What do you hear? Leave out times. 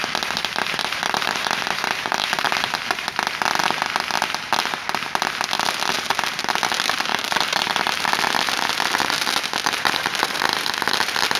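Consumer fireworks going off at close range.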